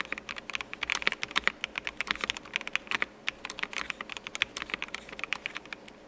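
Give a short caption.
Typing on a CannonKeys Brutalist v2 1800 custom mechanical keyboard with a metal case and thick, tall sculpted keycaps.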